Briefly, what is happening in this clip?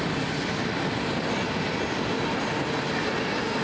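Freight train's tank cars and covered hoppers rolling past close by: a steady rumble and rattle of steel wheels on rail, with thin high squeals from the wheels coming and going over it.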